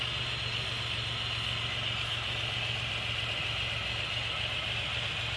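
1990 Chevrolet Beretta's 3.1-litre multi-port fuel-injected V6 running at a steady, very rough idle, caused by a vacuum leak at a bad intake manifold gasket.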